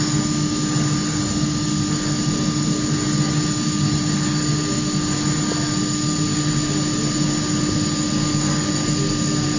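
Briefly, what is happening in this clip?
Steady hiss and hum, with a few faint steady tones, from the blank opening of a VHS tape playing through a TV's speakers.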